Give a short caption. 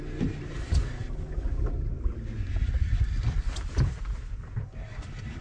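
Water and wind around a center-console boat on the open ocean: a steady low rumble with a few short, sharp knocks against the hull.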